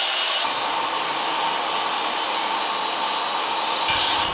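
Portable table saw running at speed and ripping a long board of sapele mahogany, a steady high motor whine that fills out about half a second in as the blade cuts the wood. Near the end, low gusts of wind hit the microphone.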